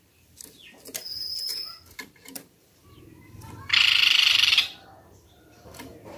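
Crescent-chested babbler (tepus pipi perak) giving a loud, very fast rattling trill about three and a half seconds in, lasting about a second. A thin high whistled note comes earlier, with faint clicks and taps from the bird moving about the cage.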